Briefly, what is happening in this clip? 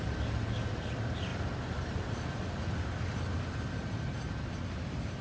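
KTM Kargo container freight train pulling away: the diesel locomotive's low, steady engine rumble mixed with container wagons rolling past, slowly fading as the locomotive draws off.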